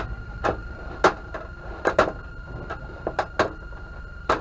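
About ten irregular clicks and light knocks as hands work the frame and diffuser sheet of a Samsung 32D18D LED TV that is being taken apart.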